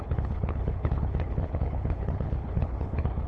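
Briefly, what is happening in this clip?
Harley-Davidson Forty-Eight's air-cooled V-twin running through a Vance & Hines aftermarket exhaust: a steady, loud rumble of rapid exhaust pulses that holds even, with no revving up or down.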